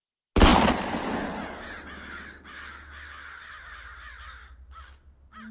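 A sudden loud bang, then a flock of crows cawing over a low rumble, thinning to a few single caws near the end. A low held note comes in just before the end.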